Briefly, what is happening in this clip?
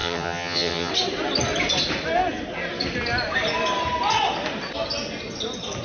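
Basketball game in a gym: the ball bouncing on the hardwood court, short sneaker squeaks, and the shouts of players and crowd, all echoing in the hall.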